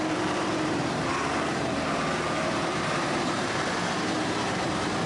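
John Deere 5510 tractor's diesel engine running steadily at high revs as the tractor works through deep mud, its pitch wavering slightly.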